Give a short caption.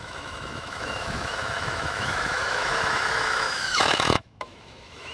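Cordless impact driver driving self-tapping duct screws through a galvanized sheet-metal chimney cap.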